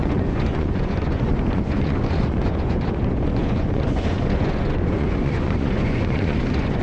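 Wind rushing on the microphone over the steady running noise of the moving Shatabdi Express train.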